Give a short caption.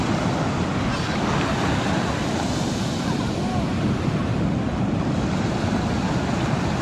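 Small sea waves breaking and washing up a sandy beach.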